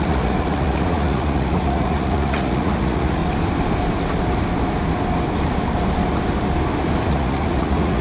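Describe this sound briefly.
Steady low drone of passing inland cargo barges' diesel engines, mixed with wind and the wash of the river.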